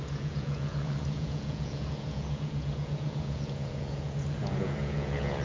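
A steady low hum runs throughout over faint outdoor background noise, with a faint higher pitched sound joining about four and a half seconds in.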